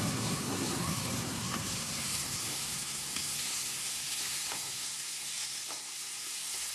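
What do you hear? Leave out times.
Vegetables sizzling in a hot nonstick wok as they are stir-fried with a wooden spoon.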